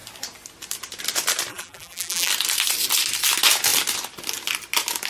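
Foil Yu-Gi-Oh! booster pack wrapper crinkling as it is picked up and handled, then torn open, with a dense crackle that is busiest in the middle.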